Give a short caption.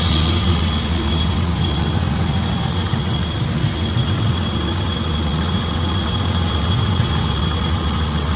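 Holden Statesman's 3.8-litre V6 engine idling steadily, with a thin high whine held over the low engine hum.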